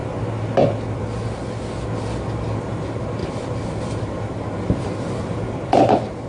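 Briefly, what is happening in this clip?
Kitchenware being handled on a counter.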